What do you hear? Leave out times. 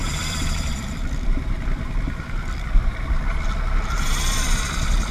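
Steady low rumble of a small fishing boat at sea, its motor running under wind and wave noise.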